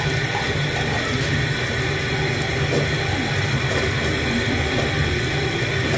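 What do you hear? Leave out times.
Date-palm jaggery syrup simmering in an aluminium pot, a steady liquid bubbling over a constant low hum.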